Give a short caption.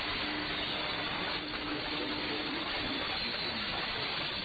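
Shortwave radio tuned to 6100 kHz in AM: a steady rush of static and band noise, with a faint low hum that comes and goes. The broadcast itself is too weak to make out under the noise.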